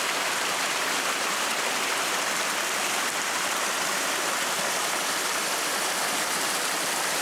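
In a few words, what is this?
stream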